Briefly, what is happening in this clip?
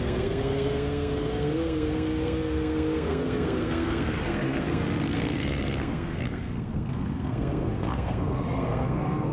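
Dirt bike engine revving up and down continuously while riding a supercross track, its pitch rising and falling with the throttle.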